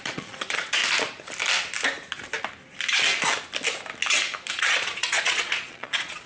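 Inflated latex modelling balloons squeaking and rubbing against each other and the hands as they are twisted and bent into a balloon animal, with a short wavering squeal near the end.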